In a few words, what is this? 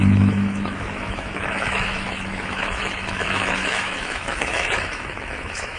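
rain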